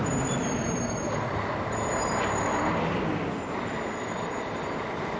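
Traffic noise: a steady rush of passing vehicles, with a low engine hum dying away near the start and a brief hiss now and then.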